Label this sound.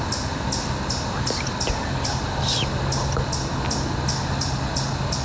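insect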